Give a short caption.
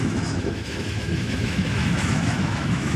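Electric-hauled passenger train of ČD coaches passing close by at speed. There is a steady rumble of wheels on rail, with clickety-clack over the rail joints as the coaches go past.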